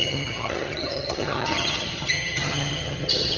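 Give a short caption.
Doubles badminton play on a hardwood gym floor: repeated sharp racket strikes on the shuttlecock and short squeaks of sneakers on the floor, echoing in a large gym hall.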